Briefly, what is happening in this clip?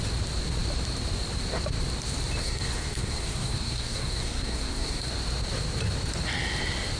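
Steady, high-pitched chirring of night insects, holding one pitch throughout, with scattered sharp crackles and pops from a wood campfire.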